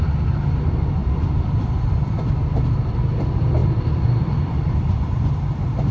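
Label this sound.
diesel train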